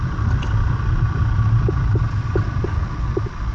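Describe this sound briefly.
Wind rumbling on the microphone over moving harbour water.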